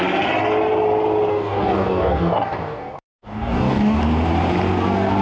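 Sports-car engines at low street speed. First a Ferrari GTC4Lusso drives past. Then, after a cut about three seconds in, a Porsche 911's engine pulls away with a short rise in pitch and then runs steadily.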